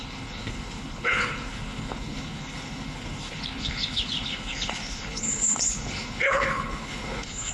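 A dog barks twice, about five seconds apart, the second bark longer. Small birds chirp in quick runs between the barks, over a steady low background noise.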